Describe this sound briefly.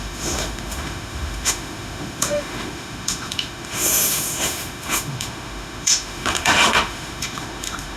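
Close-up eating sounds of crab being eaten: wet sucking and slurping as meat is drawn from the shell, with chewing and many small sharp clicks of lips and chopsticks. Four or so longer slurps stand out among the clicks.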